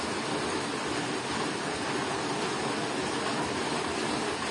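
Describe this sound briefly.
A steady, even rushing noise with no other sound over it.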